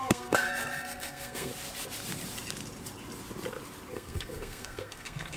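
Two sharp knocks, then a farm animal's call held on one pitch for about a second and a half. A few short, soft low calls follow later.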